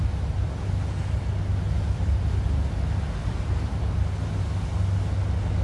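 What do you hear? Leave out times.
A boat's engine running with a steady low drone, under the rush of water and wind.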